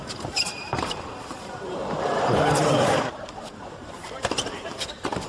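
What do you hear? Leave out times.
Tennis rally on an indoor hard court: sharp pops of the ball off racket strings and its bounces, at irregular intervals.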